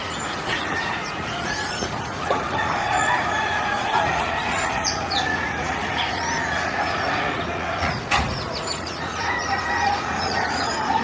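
Roosters crowing several times over a background of small birds chirping and whistling, the ambience of a rural village.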